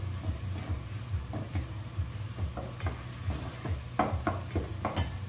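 Ground pork sautéing in a pot while a metal spoon stirs it, scraping and clinking against the pot at irregular intervals, with the sharpest knocks about three and a half and four and a half seconds in, over a low steady hum.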